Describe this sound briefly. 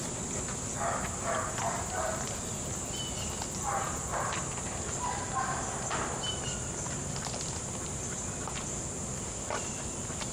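Steady high-pitched drone of an insect chorus, with occasional light footsteps on pavement.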